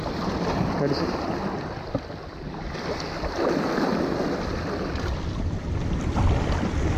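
Small waves washing and splashing against the rocks of a breakwater, with wind buffeting the microphone in a low, steady rumble.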